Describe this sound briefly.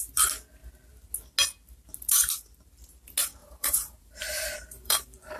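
A metal spoon clinks and scrapes against a ceramic plate while scooping small chicken meatballs in chili broth. The irregular sharp clinks are interspersed with close-miked chewing and wet mouth sounds.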